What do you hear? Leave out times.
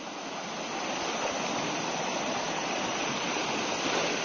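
Shallow river running fast over rocks, a steady rushing of water.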